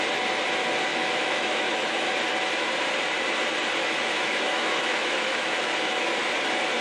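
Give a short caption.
Milling machine running.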